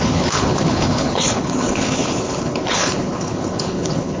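Three sharp clicks and crunches from the hard shell of a large mud crab being handled for cleaning, the last one about three seconds in a little longer and crunchier.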